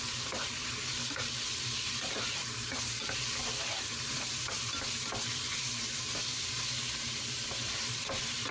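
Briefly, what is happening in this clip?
Chicken and vegetables frying in a nonstick pot with a steady sizzle while a wooden spatula stirs them. The spatula scrapes and knocks against the pot a dozen or so times.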